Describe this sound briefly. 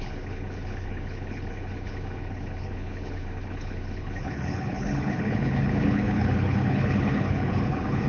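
Mercedes-Benz Citaro city bus engine idling steadily.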